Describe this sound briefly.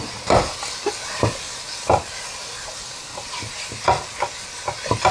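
Wooden spoon scraping and knocking against the pot in irregular strokes as raw ground beef is broken up and stirred into sautéing chopped onions, with a faint sizzle of frying underneath.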